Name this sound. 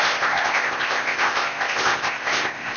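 crowd applause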